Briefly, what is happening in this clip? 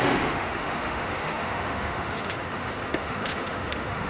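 MBTA commuter train coaches rolling past close by, steel wheels clicking over rail joints as the train pulls away.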